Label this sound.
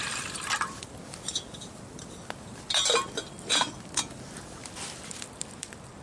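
pouring liquid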